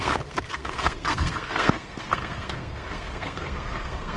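Skis scraping and hissing over snow in quick irregular strokes for about two seconds, then a steady rush of wind on the microphone while skiing downhill.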